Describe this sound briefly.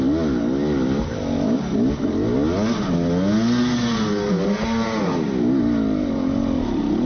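Dirt bike engine revving up and down over and over as the throttle is opened and closed while riding.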